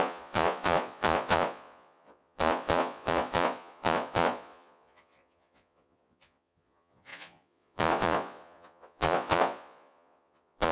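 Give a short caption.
Handgun fired in fast strings of five or six shots.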